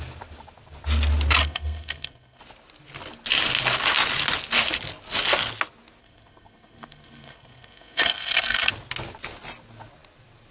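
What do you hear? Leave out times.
Thin plastic seedling cell tray crinkling and crackling in bursts as it is squeezed and flexed to push out soil plugs, with rustling potting soil and a couple of sharp clicks.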